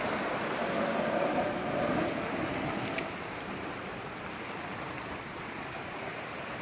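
Seawater surging and washing through the rock pools and channels around a blowhole, louder over the first few seconds and then easing to a steady rush.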